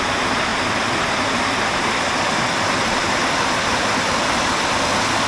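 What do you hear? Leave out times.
Steady rush of falling water from a waterfall, an even hissing wash with little low rumble that holds unchanged throughout.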